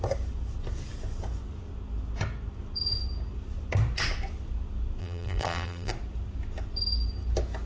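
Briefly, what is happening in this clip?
Irregular small clicks and taps as parts and flex-cable connectors are pressed into place in a smartphone's frame by hand.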